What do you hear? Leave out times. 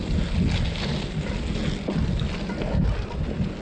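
Wind rushing over the microphone with a low rumble and scattered knocks and rattles, as of riding over a rough trail.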